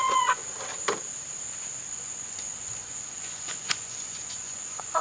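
Backyard chickens with a steady high insect drone behind them: a long, held chicken call cuts off abruptly about half a second in, a few faint knocks follow, and a short chicken call comes near the end.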